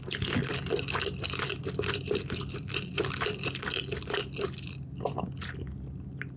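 Close-miked wet chewing and mouth smacking of spicy clams in sauce, a dense run of moist clicks for about five seconds that thins to a few scattered smacks and then stops.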